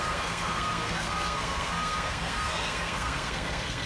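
A vehicle's reversing alarm beeping in a steady series of short, evenly spaced beeps, somewhat under two a second, fading out near the end, over a steady low engine rumble.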